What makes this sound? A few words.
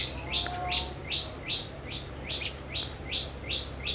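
animal chirping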